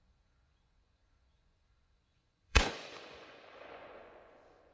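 A single shot from a .223 AR-15 rifle (F&D Defense XAR) a little past halfway through, followed by its echo rolling back and fading over about two seconds, with a second swell of echo about a second after the shot.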